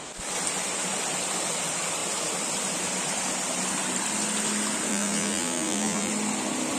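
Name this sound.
stream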